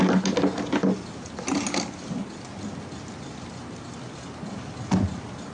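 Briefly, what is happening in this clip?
Clicks and clatter of small makeup items being handled, in three short flurries.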